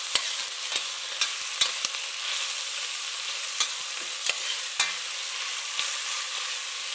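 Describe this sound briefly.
Ground beef and chopped onions sizzling as they brown in a stainless steel pot, with a metal spoon scraping and clinking against the pot as they are stirred.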